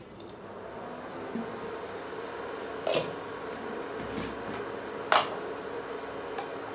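Induction cooktop running with a steady hum and a faint high whine, and two sharp clinks from the pot's glass lid as it is taken off, about two and a half and five seconds in.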